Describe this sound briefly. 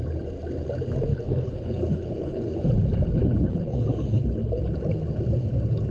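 Underwater sound of a scuba dive: a continuous low rumble of moving water in strong current.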